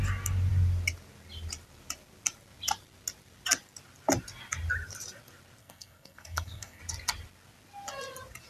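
Turkeys pecking at sprouted wheat grass in a plastic crate: faint, irregular clicks and ticks of beaks snipping and tearing the grass, with a dull thump near the end.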